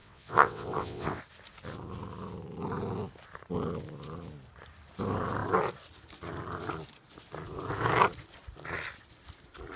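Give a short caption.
Pitbull puppy growling in a string of short growls while tugging and hanging on a braided rope toy.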